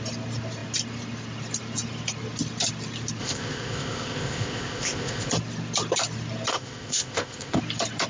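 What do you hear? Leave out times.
Metal hand weeding tool striking and scraping into mulch and soil as weeds are dug out, giving irregular sharp clicks and scrapes, sometimes in quick clusters.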